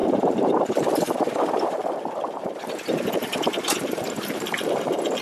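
Small wooden boat's engine running under way, with water rushing along the hull.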